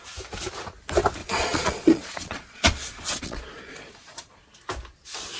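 Scattered rustles, crunches and knocks of someone moving about and handling things among trash and clutter, with a handful of sharper knocks standing out.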